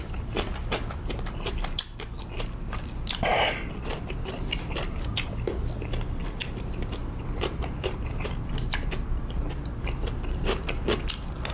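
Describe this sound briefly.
Close-miked eating: chewing and biting through mouthfuls of Indomie Mi Goreng instant noodles and air-fried Vienna sausages.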